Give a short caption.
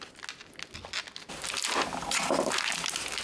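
Food-preparation sounds: a string of knocks, thuds and rubbing noises as ingredients and cookware are handled on a wooden table. Several short quiet gaps break the run.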